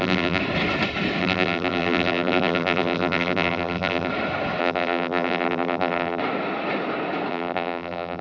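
Freight train of bulk-powder hopper wagons rolling past, steel wheels clicking over the rail joints under a steady rumble. The sound eases off near the end as the last wagon pulls away.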